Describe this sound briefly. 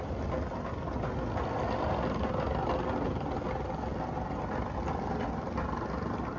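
Steady hum and low rumble of a busy airport terminal concourse, heard on a handheld phone while walking.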